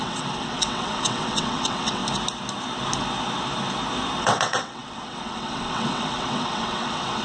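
Light clicks and taps of a steel pin and hex key against 3D-printed plastic parts being fitted together by hand. Three sharper clicks come about halfway through, over a steady hiss.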